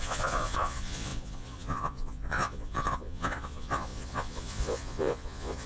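Biting and crunching a lump of edible white chalk: a run of sharp crunches and crackles, the loudest about half a second in.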